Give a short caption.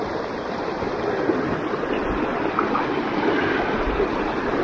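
Small snowmelt stream running over rocks: a steady rushing splash.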